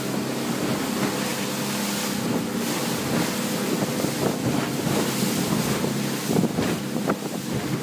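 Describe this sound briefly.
Speedboat engine running at speed, a steady drone, with wind buffeting the microphone and water rushing past the hull, broken by frequent sudden knocks and gusts.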